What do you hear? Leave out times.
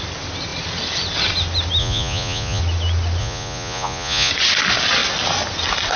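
A small bird sings a short run of high, wavering notes over a low steady background rumble. Later there are a few rustles and two or three sharp clicks.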